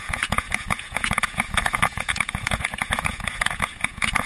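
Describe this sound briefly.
Mountain bike clattering and rattling over a rough dirt trail, with constant quick knocks from the bike and its mounted camera, tyre noise and wind on the microphone.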